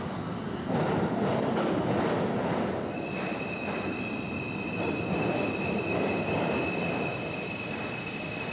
Delancey St, New York, NY, USA - Commuting during COVID-19
Delancey Street/Essex Street train station.
This station connects F, J, and M train lines with people commuting to work from Brooklyn, Queens, and Coney Island. As a result, this station tends to be very crowded, especially during rush hour. This recording captures the soundscape of the station at 6:40 am (close to rush hour) emptied of people due to the Covid-19 quarantine.
Zoom h6
New York, United States of America